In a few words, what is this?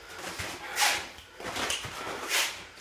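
breathing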